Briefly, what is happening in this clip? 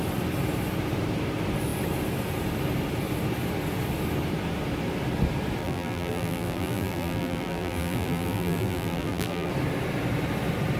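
Tractor engine running steadily under load, heard from inside the cab as the front-end loader pushes through drifted snow.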